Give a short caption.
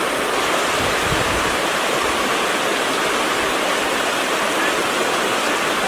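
Fast-flowing stream rushing steadily.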